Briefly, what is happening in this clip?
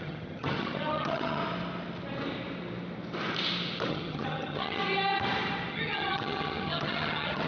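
Basketballs bouncing on a hardwood gym floor.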